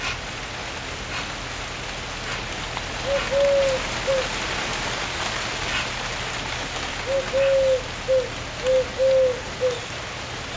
Wood Piegon and rain at the Esseres
Binaural recording with Zoom H6
Lavacquerie, France, 20 August 2015